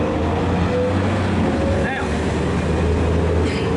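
Steady low rumble of a running motor vehicle in street traffic, with a wavering engine tone, under a man's brief speech.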